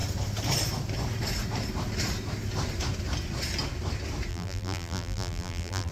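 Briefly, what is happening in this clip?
Pennsylvania Railroad 0-6-0 steam switcher No. 643 and its short train of coaches passing.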